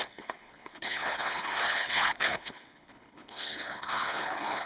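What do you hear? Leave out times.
Thin, sharp O-1 tool steel paring knife slicing through a sheet of paper held in the hand, a test of the edge's sharpness: three short cuts.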